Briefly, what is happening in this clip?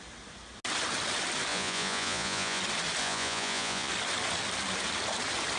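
Shallow stream rushing over rocks: a steady, even rush of water.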